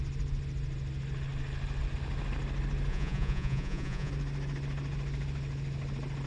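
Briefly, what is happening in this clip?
Robinson R44 helicopter running, heard from inside the cabin: the six-cylinder piston engine and the rotor make a steady drone with a fast, even pulse, during a low approach to land.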